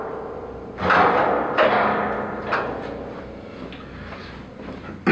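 Aluminium pop-top roof frame knocking and clanking as the spring tension on its lift mechanism is let off: three sharp knocks in the first three seconds, each with a short metallic ring, then a louder, deeper thump near the end.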